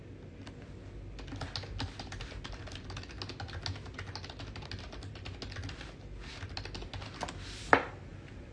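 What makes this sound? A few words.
keyboard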